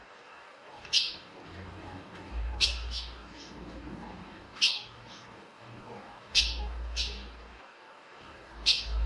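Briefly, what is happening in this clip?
Female ultramarine grosbeak (azulão) calling.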